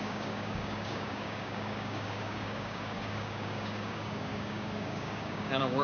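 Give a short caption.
Steady electric hum and air rush of a shop ventilation fan.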